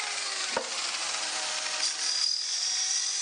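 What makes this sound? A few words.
angle grinder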